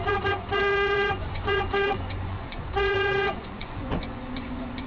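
Car horn honking: three quick short toots, a longer blast, two more short toots, then a second longer blast about three seconds in.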